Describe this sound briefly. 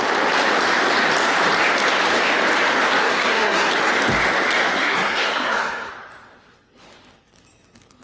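Audience applauding.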